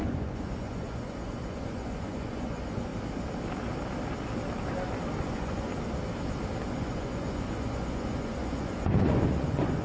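Distant fireworks shells bursting over a steady background rumble. One boom is fading away as the sound begins, and another loud boom comes about eight and a half seconds in and rolls away.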